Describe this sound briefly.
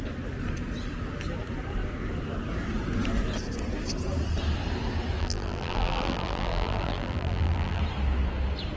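Outdoor ambience with an uneven low rumble, scattered light clicks and faint, indistinct distant voices.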